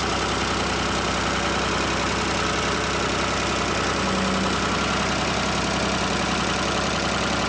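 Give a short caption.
Tractor front-end loader's engine idling steadily, its speed unchanged throughout.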